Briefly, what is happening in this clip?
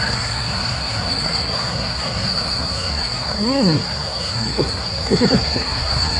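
Night insect chorus: a steady high-pitched shrill.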